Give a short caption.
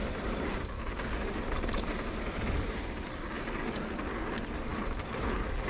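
Trek Fuel EX 8 full-suspension mountain bike ridden along a dirt singletrack: continuous tyre noise and many small knocks and rattles from the bike over bumps, with wind buffeting the helmet or chest camera's microphone.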